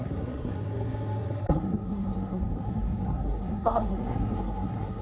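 Motorcycle engine running at low revs with a steady low pulse. About one and a half seconds in there is a sharp knock, and the low rumble becomes fuller and louder. A brief higher sound comes about four seconds in.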